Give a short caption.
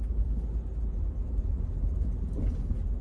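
Steady low rumble of a vehicle on the move, heard from inside the cabin: road and engine noise.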